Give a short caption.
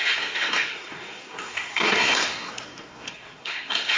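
Workshop engine crane and engine stand clanking and rattling as an engine is hoisted off the stand. The sound comes as several separate bursts of metal knocks and rattles with quiet gaps between them.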